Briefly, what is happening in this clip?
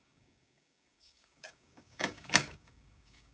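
Large plastic toy building blocks and figures being handled and pressed into place: irregular plastic clicks and clatter, some in quick runs.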